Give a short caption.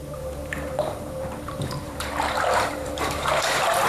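Shallow floodwater in a cellar sloshing and splashing as someone wades through it.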